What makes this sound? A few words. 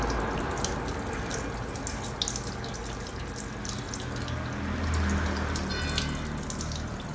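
running water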